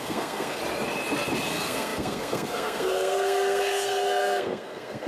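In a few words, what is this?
steam train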